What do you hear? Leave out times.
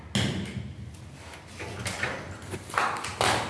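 Irregular thumps and knocks as an aluminium LED profile is pressed and tapped into place against a ceiling by hand.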